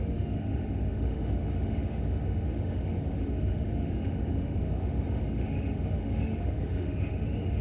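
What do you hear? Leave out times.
Steady low drone of a vessel's engine running.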